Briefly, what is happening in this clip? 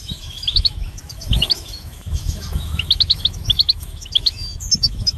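European goldfinch singing: a continuous run of quick, high twittering chirps and trills, broken by short pauses.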